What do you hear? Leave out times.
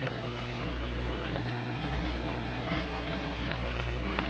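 Steady hum and hiss of a 1930s film soundtrack, with a few faint clicks.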